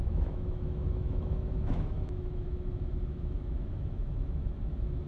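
Steady low rumble of a vehicle driving on a sealed road, heard from inside the cabin, with a faint steady hum over it. A single sharp click about two seconds in.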